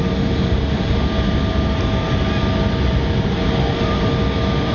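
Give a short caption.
Cabin noise of an Embraer 170 jet rolling out on the runway after landing: a loud, steady rumble with a steady whine from its CF34 turbofan engines.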